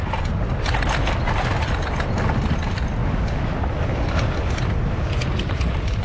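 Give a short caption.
Wind rumbling on the microphone of a moving e-bike, with frequent clicks and crunches from its tyres rolling over a loose dirt trail.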